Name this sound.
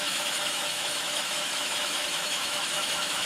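milling machine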